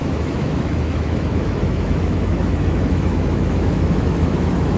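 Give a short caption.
Combine harvester running while parked, its engine and threshing mechanism making a loud, steady mechanical drone.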